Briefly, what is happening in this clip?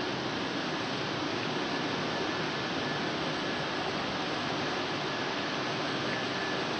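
Steady factory machinery noise in a plastic tubing extrusion plant: an even, constant rush with a faint thin high tone running through it.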